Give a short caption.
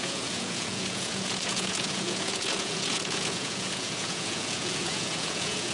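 Heavy rain beating on a car's windshield and roof, heard from inside the moving car, a steady downpour with sharp spatters of drops at irregular moments.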